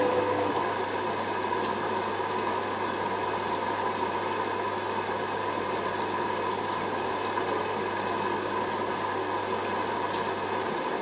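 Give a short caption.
Hoover WDYNS654D washer dryer's drain pump running with a steady hum as the drum slows from a spin to a stop.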